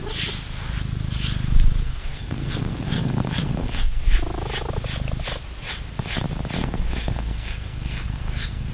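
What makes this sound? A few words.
cat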